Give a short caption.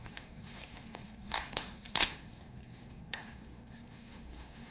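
Plastic bubble wrap crinkling and crackling as hands handle and unwrap a small wrapped box.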